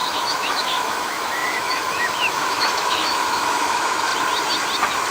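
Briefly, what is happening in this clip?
Small birds chirping over the faint, steady sound of a steam-hauled train approaching in the distance, slowly growing louder.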